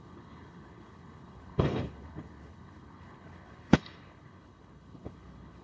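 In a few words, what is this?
bang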